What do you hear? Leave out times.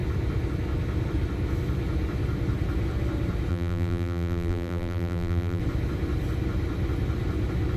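Interior sound of a LiAZ-5292.21 diesel city bus.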